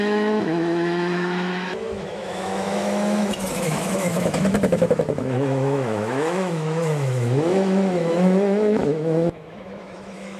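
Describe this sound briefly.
Citroën C3 R5 rally car's turbocharged four-cylinder engine revving hard. The pitch climbs and drops sharply at each quick gear change, and swings rapidly up and down as the car brakes and downshifts between bursts of acceleration.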